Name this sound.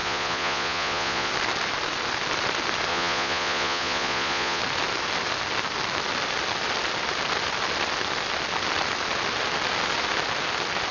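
rain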